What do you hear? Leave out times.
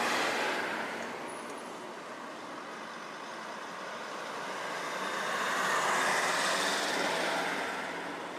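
City buses and other road traffic driving past close by.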